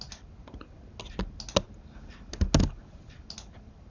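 Irregular clicks and key taps of a computer mouse and keyboard, about a dozen short, sharp ones, with a heavier pair near the middle.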